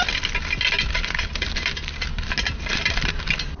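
Paper envelopes being shuffled by hand in a metal tin: a quick, uneven run of dry paper rustles and flicks, with the envelopes knocking against the tin.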